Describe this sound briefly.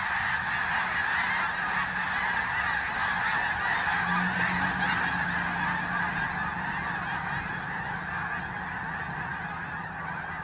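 A large flock of snow geese taking off, a dense mass of honking calls from hundreds of birds blending into one continuous din.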